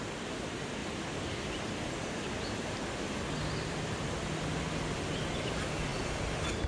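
Steady rush of flowing river water, an even, unbroken hiss.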